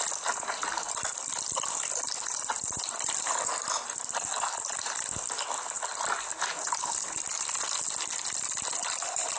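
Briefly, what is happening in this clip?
Close-miked wet chewing of saucy food, spicy stir-fried bamboo clams and black bean sauce noodles: a continuous stream of sticky, squelching mouth sounds made of many small clicks.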